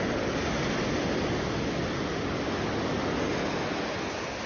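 Ocean surf: waves breaking and the foaming wash rushing up the beach close by, a loud, steady rush that eases slightly near the end.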